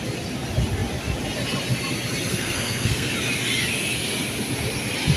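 Ride-on floor scrubber running with a steady mechanical hiss, growing louder in the last couple of seconds as it comes close.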